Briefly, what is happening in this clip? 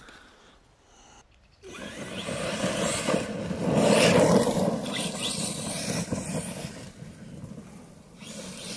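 Arrma Kraton 6S RC monster truck's brushless motor and tyres on dirt during repeated runs.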